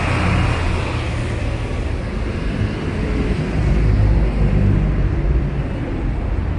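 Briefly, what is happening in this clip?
City street traffic: the low, steady running of buses and cars.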